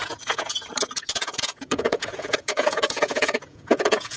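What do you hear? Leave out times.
Quick, irregular scraping strokes of a hand tool working the rusty steel of a truck chassis rail.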